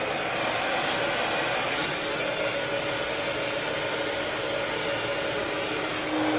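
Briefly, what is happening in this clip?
Handheld hair dryer blowing steadily on a section of long hair wrapped around a round brush.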